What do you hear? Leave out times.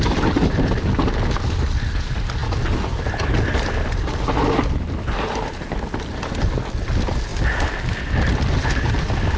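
Wind buffeting the camera microphone over the rumble of a mountain bike's tyres and suspension on a dirt trail at speed, with frequent short knocks and rattles as the bike hits bumps.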